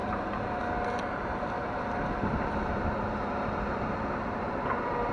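Diesel engine of a Fortschritt E-516B combine harvester running steadily, with a low hum and a couple of steady tones over it.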